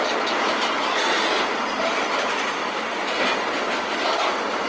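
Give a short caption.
A train rolling close past, its wheels making a steady rushing noise and clacking over rail joints.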